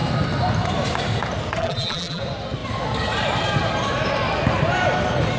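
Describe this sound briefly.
Basketball being dribbled and sneakers squeaking on a hardwood court, with players and spectators calling out, all echoing in a large gym.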